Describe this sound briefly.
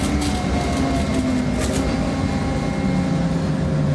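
Gothenburg M31 tram running on the rails, heard from inside the car: a steady rumble with a faint motor whine that falls slowly in pitch as the tram slows into a stop.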